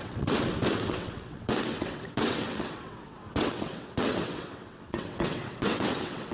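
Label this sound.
fireworks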